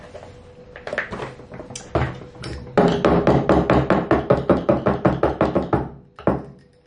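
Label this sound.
glass jar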